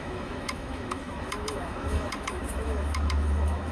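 Sharp, irregular clicks, several a second, from the model-switch button of a phone LCD and touch screen tester being pressed repeatedly to step through the phone models. A low hum runs underneath and swells briefly about two and a half seconds in.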